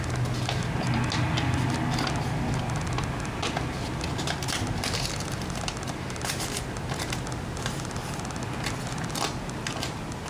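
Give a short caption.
Origami paper being folded by hand: irregular crisp crinkles and sharp snaps of the paper as creases are pressed and flaps are lifted and flattened.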